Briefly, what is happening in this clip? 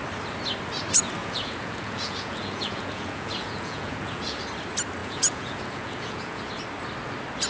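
Small birds chirping in short, high calls scattered over a steady background hiss.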